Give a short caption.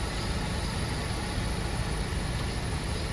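Diesel engine of a Hyundai light-duty truck idling steadily.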